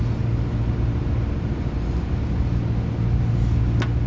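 Steady low mechanical hum of machinery running in the background, with a single sharp click about four seconds in as the plastic timing belt cover is worked into place.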